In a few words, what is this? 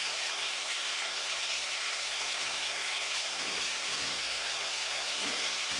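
frying meat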